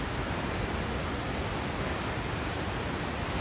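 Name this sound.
river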